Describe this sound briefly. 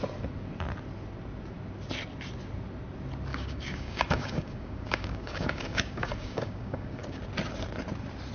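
Headphone packaging being handled: cardboard box parts and plastic wrapping scraping, rustling and clicking in irregular bursts.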